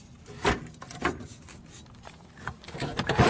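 Slatted roll-up compartment door on a fire engine being opened: a few sharp clicks, then a loud noisy rush as the door rolls up near the end.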